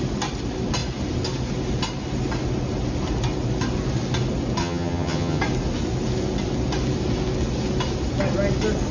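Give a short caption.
Metal spatula clacking and scraping on a steel teppanyaki griddle as fried rice is chopped and stirred, many sharp irregular clicks over a steady sizzle.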